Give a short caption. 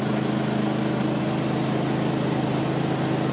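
Gas engine of a Woodland Mills HM130 Max portable band sawmill. It comes on suddenly, runs at a low idle.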